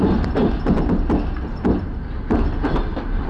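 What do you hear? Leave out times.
Passenger train pulling out of a station, heard from inside the carriage: a steady low rumble of the running gear with irregular clacks and knocks as the wheels run over the track and points.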